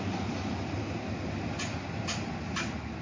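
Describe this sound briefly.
SRT Hitachi diesel-electric locomotive running past.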